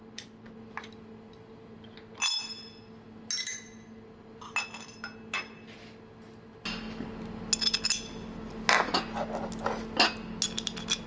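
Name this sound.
metal tools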